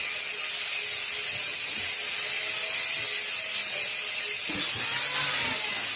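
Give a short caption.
Angle grinding on stainless steel sheet: a steady, high-pitched grinding noise that goes on throughout, with a few knocks.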